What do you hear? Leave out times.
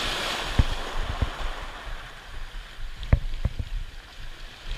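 Small sea waves washing and foaming over shoreline rocks.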